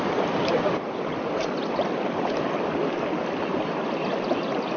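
Shallow river rushing steadily over rocks, with three light clicks about a second apart in the first half.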